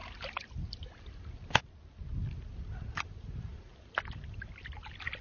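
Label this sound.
water splashing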